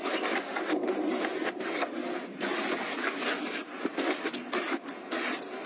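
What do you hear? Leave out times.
Nylon suitcase lining and plastic and fabric packing pouches rustling and crinkling as they are handled and pressed into place, with many small clicks and taps.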